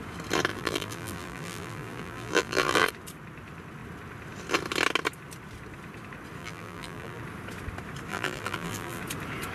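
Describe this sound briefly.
Knife blade carving into a wooden stick to cut a square hole.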